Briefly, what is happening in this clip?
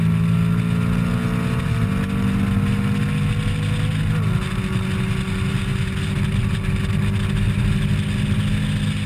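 Onboard sound of a historic saloon race car's engine under hard throttle. Its pitch climbs and drops sharply several times as it shifts up through the gears.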